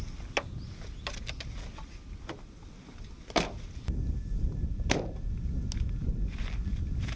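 Wind rumbling on the microphone, with a string of short clicks and knocks as things are handled at an open car door. The door is shut with a knock about four and a half seconds in.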